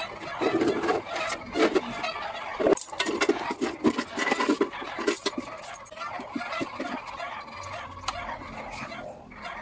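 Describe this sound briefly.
Chickens clucking and calling throughout.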